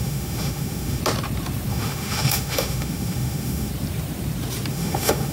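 Handling of a hand-bound book's handmade paper pages as a page is turned: a few brief, faint clicks and crinkles over quiet room tone.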